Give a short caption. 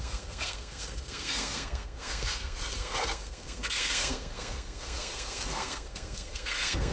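Snow shovel scraping into and tossing snow in repeated, irregular strokes.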